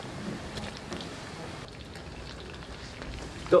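Chicken pieces deep-frying in hot oil in a karahi, a steady sizzle with small crackles and pops.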